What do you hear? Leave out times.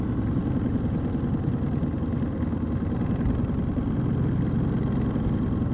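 Outboard motor on a fishing boat running steadily as an even low hum.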